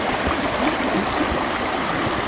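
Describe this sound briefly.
Small forest creek flowing fast: a steady rush of water.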